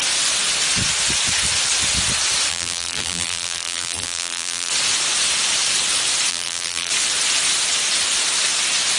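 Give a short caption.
Heavy rain pouring down steadily and splashing onto a wet tiled patio and garden plants.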